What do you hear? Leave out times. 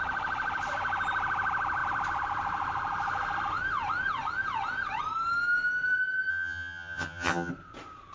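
Ambulance siren heard from inside the cab.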